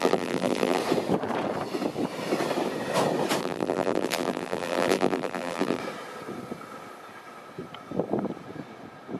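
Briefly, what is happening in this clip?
A JR Freight train hauled by an EF210 electric locomotive runs through a level crossing, its wheels clattering over the rail joints.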